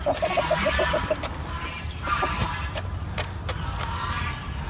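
Easter egger hen clucking in a quick run of short notes for the first second and a half, then a few scattered sharp clicks as her beak pecks at pellet feed in a plastic dish.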